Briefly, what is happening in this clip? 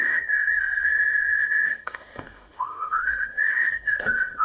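A man whistling a slow tune in three long phrases, the held notes wavering in a quick vibrato.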